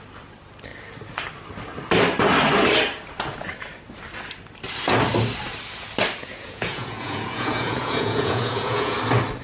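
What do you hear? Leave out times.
Handling noise as a stainless steel stockpot of maple syrup is carried and set on a cast-iron wood cook stove.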